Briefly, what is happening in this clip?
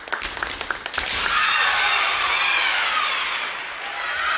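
Kendo bout: repeated sharp clacks of bamboo shinai striking and knocking together.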